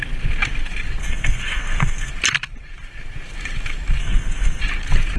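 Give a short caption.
Mountain bike riding over a dirt and rock trail: tyres rolling and crunching.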